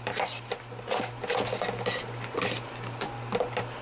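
Kitchen knife slicing through eggplant on a cutting board. Each time the blade meets the board it knocks, irregularly, about twice a second.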